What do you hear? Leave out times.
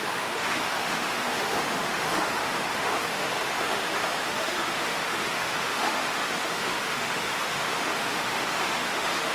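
Shallow freshwater creek running over rocks: a steady, even sound of flowing water.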